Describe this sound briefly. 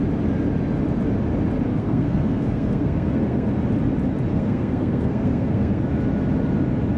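Steady cabin noise inside an Airbus A321-200 airliner in flight: engine and airflow noise, with a faint high tone that wavers slightly.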